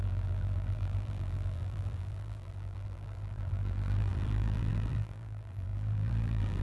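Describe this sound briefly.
Heavy diesel engine of earthmoving equipment running with a steady low drone.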